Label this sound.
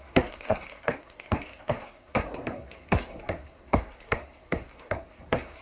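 punching ball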